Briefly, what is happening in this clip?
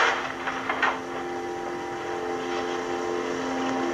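Film soundtrack.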